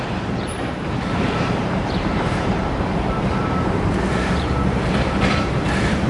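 Steady city street traffic noise, with the low, even hum of a nearby heavy vehicle's engine running.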